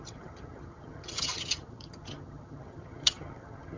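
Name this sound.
beetle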